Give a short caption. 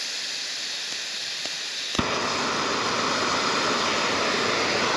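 Portable gas canister stove.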